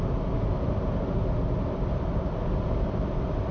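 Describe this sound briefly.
Skoda car's engine and tyre noise heard from inside the cabin: a steady low rumble while the car pulls gently at part throttle, the level creeping up slightly with no gearshift.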